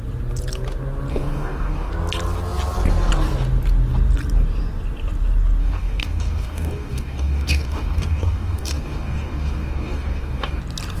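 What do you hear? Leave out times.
A person chewing food, with many small mouth clicks and smacks.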